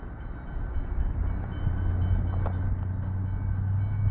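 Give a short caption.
Diesel locomotive hauling a wheat train on its approach.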